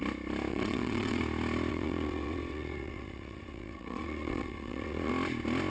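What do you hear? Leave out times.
Suzuki quad bike's engine revving up and down over and over as the throttle opens and closes on a rutted dirt trail. Now and then the machine knocks over bumps.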